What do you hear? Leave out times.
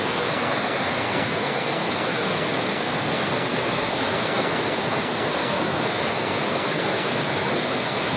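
Small woodland waterfall's whitewater rushing over rock ledges close by: a steady, loud, even rush of water with no breaks.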